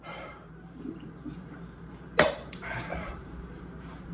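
A man breathing hard and blowing out air against the burn of the One Chip Challenge chili chip, with one sharp click or knock about two and a half seconds in.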